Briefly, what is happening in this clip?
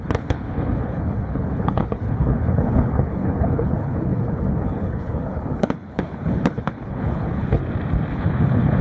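Aerial fireworks shells going off in rapid succession: a continuous deep rumble of booms packed with sharp cracking reports.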